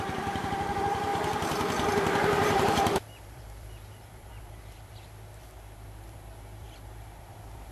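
Small engine running with a rapid firing beat, growing steadily louder, then cut off suddenly about three seconds in. A faint low rumble follows and fades near the end.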